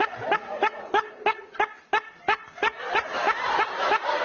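A man laughing in short, even staccato bursts, about three a second, kept up as a steady rhythmic laugh.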